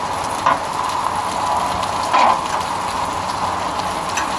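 Hash browns frying in a pan with a steady sizzle, broken by two sharp knocks, about a second and two and a half seconds in, and a fainter one near the end.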